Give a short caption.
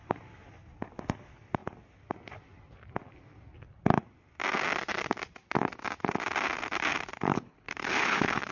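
96-shot consumer firework cake firing.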